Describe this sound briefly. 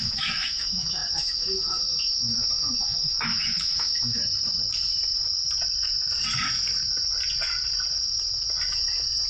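Steady, unbroken high-pitched chirring of insects, with soft scattered clicks and smacks of someone eating rice and curry by hand.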